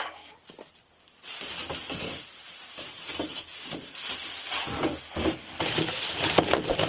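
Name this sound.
plastic bag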